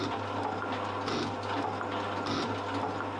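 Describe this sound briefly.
Metal shaper running.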